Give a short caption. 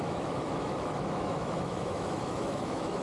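Claas Lexion 8800 combine harvester running steadily while harvesting corn: a loud, unbroken drone of engine and threshing machinery.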